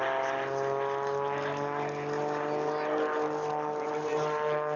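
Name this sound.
propeller plane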